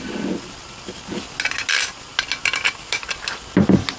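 Light clicks and clinks of hard parts being handled as a metal gas pump handle and a lamp socket on a brass nipple are fitted together by hand, with a duller knock near the end.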